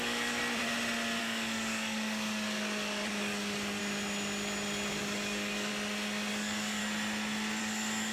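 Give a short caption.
The Porsche 919 Hybrid's turbocharged 2.0-litre V4 racing engine, heard from onboard the car and running hard.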